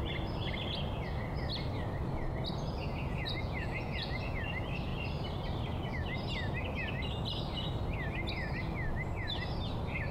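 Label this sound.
birds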